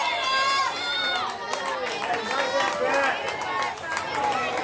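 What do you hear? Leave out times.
Several high-pitched voices shouting and cheering over one another, the way players and spectators do at a girls' softball game. No single voice is clear enough to make out words.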